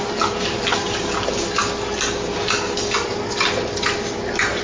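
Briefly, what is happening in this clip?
Two pigs eating off a tiled floor: irregular wet smacking and clicking from their mouths and snouts.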